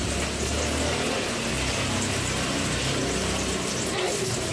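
Close wet chewing of juicy rambutan flesh, with a low steady hum underneath and one sharp click about four seconds in.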